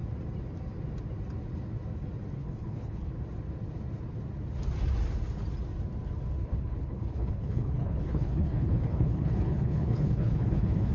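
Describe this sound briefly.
Airliner cabin noise of an Airbus A350-900 landing.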